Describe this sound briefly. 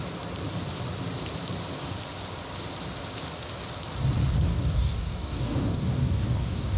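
Thunderstorm: steady heavy rain with rolling thunder.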